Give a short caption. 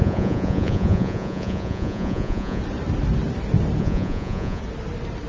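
Thunder over heavy rain.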